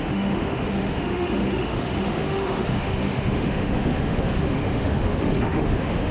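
E7 series Shinkansen train pulling out of the station and running past at low speed: a steady running noise of wheels and bogies with a faint low hum.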